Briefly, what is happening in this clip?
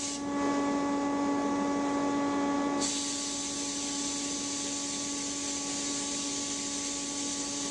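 Cabinet sandblaster running: a steady, loud hiss of compressed air and abrasive blasting against a small metal part, over a steady hum.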